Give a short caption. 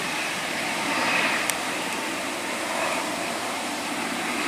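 Twin-turboprop ATR 72-600 airliner on landing approach, its engines and six-blade propellers droning as it passes low overhead.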